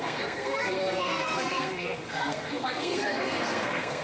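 Background chatter: several people, children among them, talking indistinctly in a large indoor hall.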